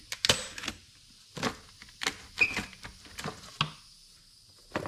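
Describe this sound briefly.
Plastic air cleaner box of a Honda Civic being unclipped and opened by hand: a string of irregular clicks, knocks and clatters from its clips and lid as the air filter element is lifted out.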